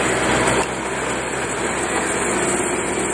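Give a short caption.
Steady running noise of a car driving alongside a steam train, heard from inside the car.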